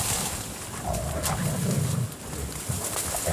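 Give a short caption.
Pig-hunting dogs scuffling with a bailed wild boar in thick cane: irregular rustling and crackling of stalks with a few short animal cries and growls.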